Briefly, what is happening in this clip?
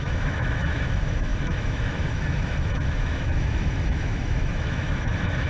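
Steady wind rush on the microphone of a camera carried on a moving bicycle, with a low, even road rumble underneath.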